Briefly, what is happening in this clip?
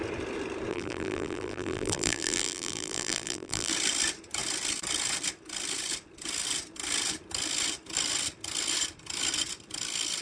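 Burt wood lathe spinning a wood-and-resin blank while a turning gouge cuts it: a steady motor hum under a hissing, scraping cutting noise.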